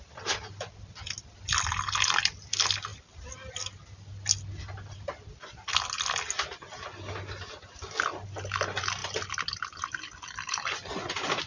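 Water poured from a plastic bowl into soil-filled plastic nursery bags, trickling and crackling faintly as it soaks into the dry soil, in several separate pours.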